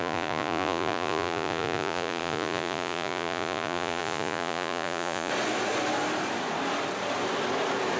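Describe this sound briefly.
A field of IMCA Modified dirt-track race cars racing around the oval, their V8 engines running loud and steady as they pass and circle the track.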